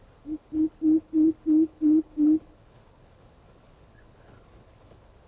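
Greater coucal calling: a run of seven deep, even hoots at one low pitch, about three a second, the first one softer, lasting about two seconds.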